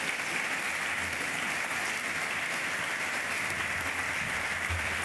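Audience applauding steadily at the end of a lecture.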